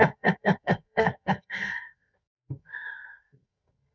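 A woman laughing in a quick run of short 'ha' pulses that trail off into two breathy sighing exhales, heard over a video call.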